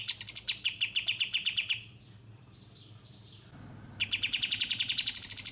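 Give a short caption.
Caged kapas tembak (a bulbul) singing.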